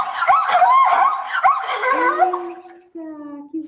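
Zebra calling: a fast run of high, yelping barks that fades out about two and a half seconds in.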